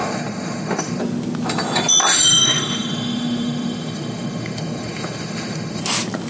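A single metallic chime about two seconds in: a sudden strike that rings on in several clear high tones and fades over a couple of seconds. A short soft noise comes near the end.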